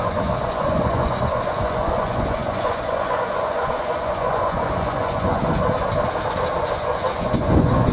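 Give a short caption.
Standing 15-inch gauge 4-6-2 Pacific steam locomotive 'Typhoon' giving off a steady, pitched hiss of escaping steam. Gusts of wind rumble on the microphone now and then.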